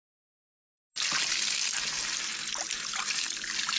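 Silence, then about a second in water from a garden hose cuts in, running and splashing over a gutted cutthroat trout as it is rinsed out.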